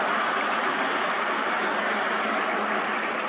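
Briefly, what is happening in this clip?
Steady, unbroken rush of flowing water.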